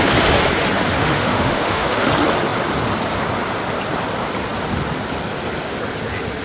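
River water rushing and splashing in a steady wash, slowly growing quieter.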